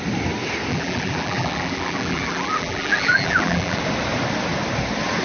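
Sea surf washing and breaking on a sandy shore. Faint distant voices of people in the water come up about halfway through.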